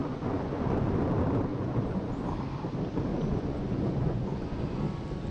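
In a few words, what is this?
rain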